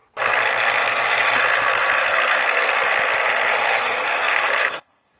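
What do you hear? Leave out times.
Milling-machine spindle running a twist drill through a wooden knife-handle scale to bore a pin hole.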